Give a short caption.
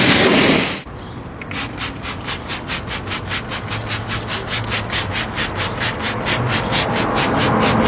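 Pressure washer spraying water onto a brake rotor and into the wheel well.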